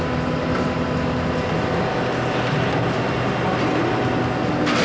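Skid steer's diesel engine running steadily, with a loud clank about five seconds in.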